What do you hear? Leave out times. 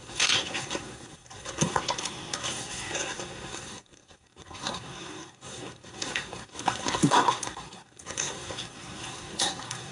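Intermittent rustling with scattered light clicks and taps as a paint brayer is cleaned off.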